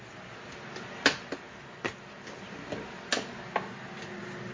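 A series of irregular sharp knocks and clicks, about six in all, the loudest about a second in, followed near the end by a faint steady hum.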